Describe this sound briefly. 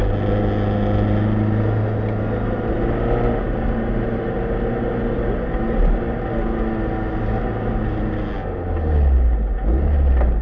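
Rally car's engine heard from inside the cabin at speed on a snowy stage, revving up and down again and again as the driver shifts and lifts through the corners.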